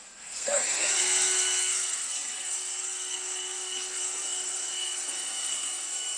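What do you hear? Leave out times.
Trifo Max robot vacuum cleaner running with a steady high whine from its suction fan.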